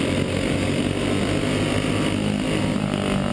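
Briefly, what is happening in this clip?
Racing kart engine running hard, heard on board at speed, its pitch rising and falling as the driver comes on and off the throttle, with other karts' engines running close by in the pack.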